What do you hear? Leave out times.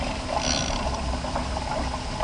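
Kayak on calm water: faint water movement against the hull over a low, steady rumble of wind on the microphone.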